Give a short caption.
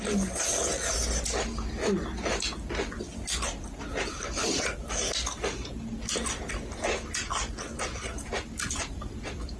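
People chewing and biting food at close range: a run of irregular small crunches and clicks.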